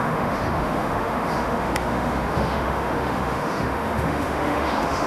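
Bell 505 Jet Ranger X helicopter, a single-turbine machine, passing in the distance as a steady drone, with faint short high chirps over it.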